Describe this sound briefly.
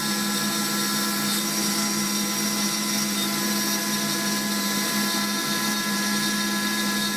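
CNC router spindle running steadily at high speed while cutting a sheet, together with the air rush of its dust-collection hose: a constant motor whine with several fixed tones over a hiss.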